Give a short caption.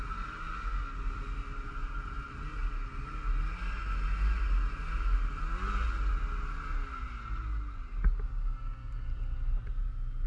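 Polaris Axys 800 Pro RMK snowmobile's two-stroke twin engine running under load in deep snow.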